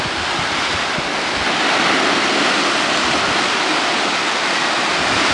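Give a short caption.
Wind buffeting the camcorder microphone over the rush of the open sea.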